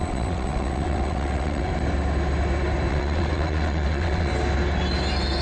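Greater Anglia Class 755 bi-mode multiple unit running into the platform: a steady low rumble with wheel and body noise. A high whine rises near the end as it slows.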